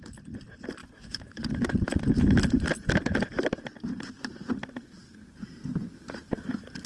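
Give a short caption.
Footsteps and gear rattle from a player moving to cover.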